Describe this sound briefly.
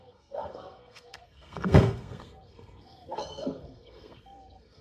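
Metal parts of a tractor's power take-off clunking as they are worked loose and pulled out.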